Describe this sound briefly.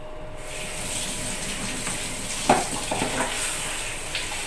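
Kitchen tap running into a stainless steel sink.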